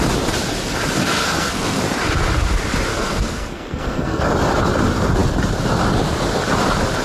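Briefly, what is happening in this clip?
Skis scraping and chattering over firm, chopped-up snow on a steep ski run, with wind rushing over the microphone. The noise comes in uneven surges.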